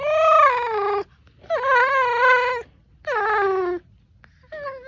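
Red fox whining in four drawn-out, wavering calls, each about a second long, the last one shorter and broken up. It is an angry, complaining fox, mad that a person is walking close by.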